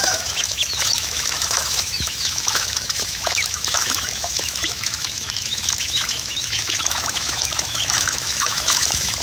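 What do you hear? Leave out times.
A flock of ducklings peeping in a constant, dense, high-pitched chorus, with splashing from ducklings bathing in a tub of water.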